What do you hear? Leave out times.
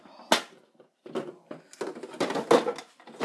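Kitchen items being rummaged and handled: a string of irregular clatters and knocks, in clusters with short pauses, mixed with the rub and thump of a handheld phone being moved about.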